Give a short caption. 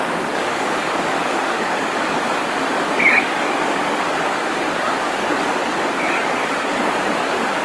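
Steady rushing of a creek's running water carried up from the valley below. A few short high chirps stand out.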